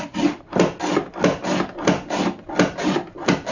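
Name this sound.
kitchen knife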